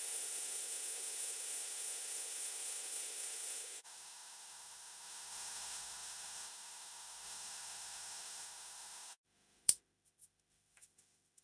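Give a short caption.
Belt grinder running, its sanding belt hissing as it grinds a steel shuriken, in several cut-together stretches that change level.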